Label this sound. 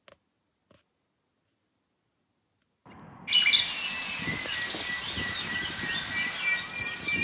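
bird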